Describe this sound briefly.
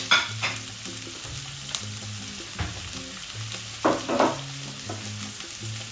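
Deep-fried tofu cubes and sliced onion sizzling steadily in olive oil in a wok over a gas flame.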